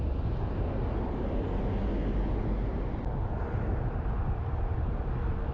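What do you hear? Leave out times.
Steady traffic and wind noise on a camera riding a road bicycle beside a busy street.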